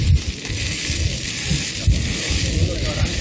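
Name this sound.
camping stove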